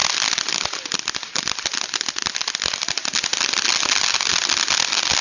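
Ground fountain fireworks spraying sparks, a steady hiss packed with rapid, irregular crackling pops that thin out briefly about a second in.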